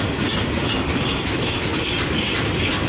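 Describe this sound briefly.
Freight cars of a mixed train (tank cars, covered hoppers, gondolas) rolling past close by: a steady rumble with a running clatter of wheels over the rail joints.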